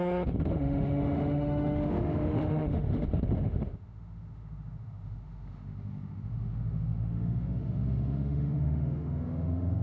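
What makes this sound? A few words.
car exhaust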